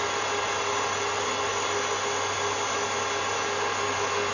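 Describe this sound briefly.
KitchenAid stand mixer running steadily with its whisk attachment, a constant motor whine whipping egg whites into meringue as sugar goes in.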